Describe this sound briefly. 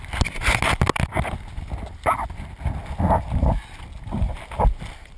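Scuffing, knocking and scraping as a person crawls on hands and knees over dirt through a corrugated metal culvert pipe, with gear and the camera bumping the ridged metal wall.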